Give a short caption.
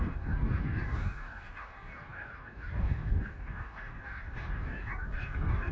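A large flock of geese honking in flight, many birds calling over one another in a continuous chorus as the flock comes in to land. A heavy low rumble on the microphone runs underneath.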